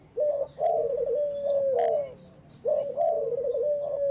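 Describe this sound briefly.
A layered recording of dove calls: spotted dove, ringneck dove and zebra dove.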